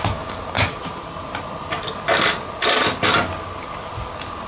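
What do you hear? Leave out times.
Plastic K'nex rods and connectors clicking as pieces are handled and snapped together, with irregular sharp clicks and a few short rustles.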